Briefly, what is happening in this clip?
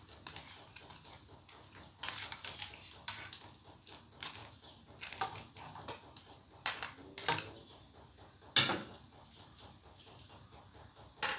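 A cooking spoon knocking and scraping against a pot while stirring a crab curry: irregular clicks and knocks.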